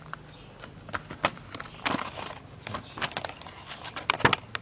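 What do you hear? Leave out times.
Clear plastic blister pack crackling and clicking in irregular bursts as it is handled and opened to take out a metal nylon-line trimmer disc and its line.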